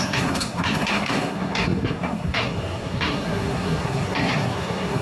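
John Deere 200D LC excavator's six-cylinder turbo diesel running while the upper structure swings, with a run of sharp metal clanks and knocks in the first two seconds and single ones about three and four and a half seconds in.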